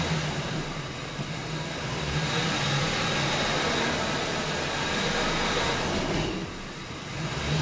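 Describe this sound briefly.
Ford 4.6 V8 engine running under throttle, heard from inside the truck's cab.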